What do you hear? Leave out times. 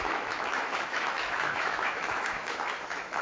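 Lecture-hall audience applauding.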